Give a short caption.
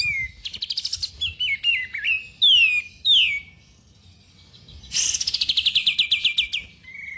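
Kapas tembak bulbul singing.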